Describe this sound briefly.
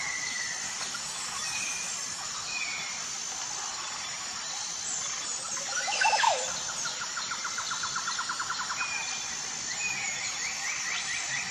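Insects and birds: a steady high insect chirring with regular pulses and scattered short bird chirps.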